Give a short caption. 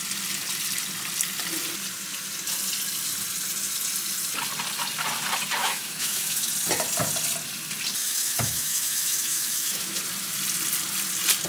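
Kitchen tap running into a sink as produce is rinsed by hand, with water splashing over the fruit and vegetables and a few knocks as they are handled.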